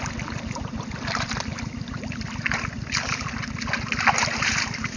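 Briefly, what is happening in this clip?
Water rushing and splashing, with irregular splashes and crackles, over a steady low rumble.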